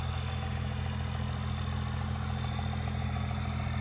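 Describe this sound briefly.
1999 Dodge Ram 2500's 5.9-litre Cummins turbo-diesel inline-six idling steadily. A few sharp clicks cut through.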